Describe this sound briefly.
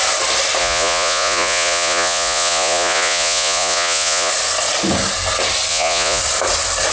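Rice and vegetables sizzling as they fry in a pressure-cooker pot while a spatula stirs them, with short scrapes and taps of the spatula against the pot.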